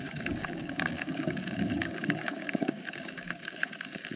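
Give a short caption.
Underwater sound on a coral reef: a dense, steady crackle of tiny clicks over a rushing water noise, with low gurgling rumbles that come and go.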